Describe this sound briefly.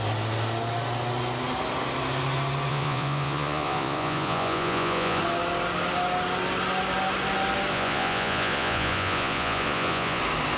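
Subaru WRX's turbocharged flat-four engine pulling under load on a chassis dynamometer, its pitch climbing slowly and steadily through the revs in one long run.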